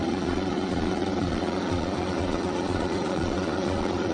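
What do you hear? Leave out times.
Electric stand mixer running steadily, a continuous motor hum as its twin beaters whip egg whites and caster sugar into meringue.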